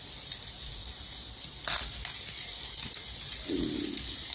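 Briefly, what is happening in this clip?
Skewers of bacon-wrapped meat sizzling faintly in a wire grill basket over charcoal embers.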